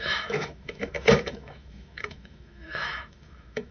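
Hard plastic parts of a toy cabinet clicking and knocking as they are handled and fitted together, with one sharp snap about a second in and a few lighter clicks after it. Two short, soft rubbing noises come between the clicks.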